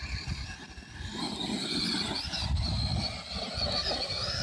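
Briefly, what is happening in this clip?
Electric motors of a Traxxas E-Maxx RC monster truck whining, the pitch rising and falling with the throttle as it drives over sand and up a slope, over a low rumble.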